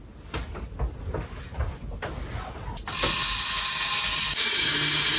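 Bamboo roll-up window blind being raised: a run of clicks from its pull-cord mechanism, then, about two and a half seconds in, a louder steady rustling hiss as the slats roll up.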